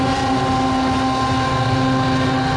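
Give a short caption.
Diesel-electric freight locomotive running under power as it hauls a train of hopper cars past at close range: a steady engine drone over rolling wheel noise.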